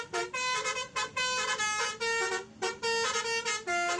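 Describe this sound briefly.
A bus's 'telolet' multi-tone air horn playing a fast tune of short stepped notes, phrase after phrase with only brief gaps.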